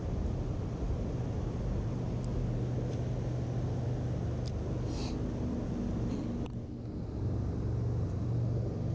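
Steady rushing of creek water pouring over a low weir, with wind on the microphone and a few light clicks.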